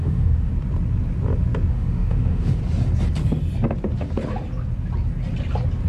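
A hand dipping and splashing in the water of a glass aquarium, with a few short knocks and splashes from about two and a half seconds in, over a steady low hum.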